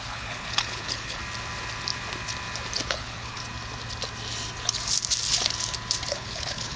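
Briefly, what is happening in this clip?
A Neapolitan Mastiff crunching hard dog biscuits taken from a hand, in irregular clusters of sharp crunches and clicks. A faint steady hum runs underneath.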